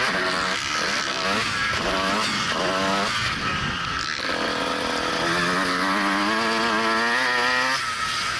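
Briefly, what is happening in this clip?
Dirt bike engine ridden hard, its pitch climbing as it revs and dropping back again and again as it shifts and comes off the throttle, with a couple of short easings of the throttle along the way.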